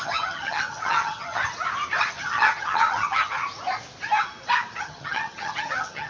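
Several small dogs yapping and barking in quick, overlapping calls: the noise of caged pets in a pet shop.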